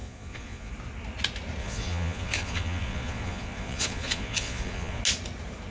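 Google Pixel phone's housing clips snapping into place as the frame is squeezed together by hand: a series of sharp separate clicks, the loudest about five seconds in, over low handling rustle.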